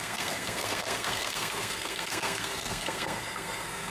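Light, irregular clicks and taps of a teaspoon and a cornflour container being handled as cornflour is scooped out; the taps thin out in the last second.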